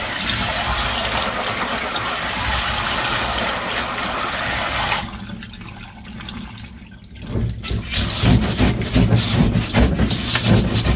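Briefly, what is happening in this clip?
Kitchen tap running into a stainless steel sink while barley grains are washed by hand in a mesh strainer, the wet grains swished and rubbed between gloved fingers. It opens with a short rush of dry barley pouring into a bowl.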